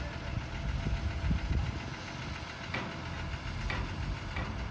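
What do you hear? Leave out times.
Mobile crane's diesel engine running steadily, with a few short knocks.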